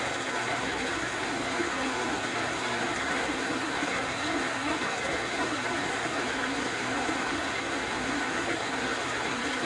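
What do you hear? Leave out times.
Metal lathe running steadily while facing an aluminum workpiece, the tool power-fed across the face and shaving off chips. The motor and gearing give an even hum with a constant whine that does not change.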